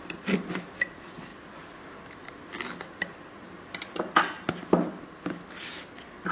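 A serrated knife cutting the seal on a cardboard phone box, then fingers picking and scraping at the box's sealed edge: a string of irregular short scrapes and clicks.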